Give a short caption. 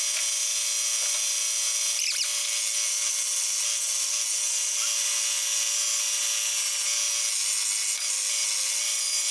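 Ryobi bench grinder grinding a steel rounding-hammer head, the sound stop-start with a wavering note as the metal is pressed on and eased off the wheel.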